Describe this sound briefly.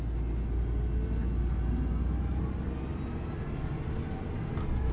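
Scania OmniLink city bus running, heard from inside: a steady engine drone with a whine that glides up and down as the bus changes speed, and scattered clicks and rattles.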